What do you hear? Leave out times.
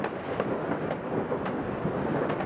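Fireworks going off all over a city at New Year: a continuous rumble of many distant bangs, with sharper, closer pops scattered all through.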